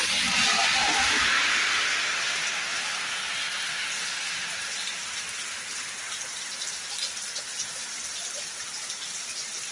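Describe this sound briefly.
Heavy rain pouring down, a steady hiss.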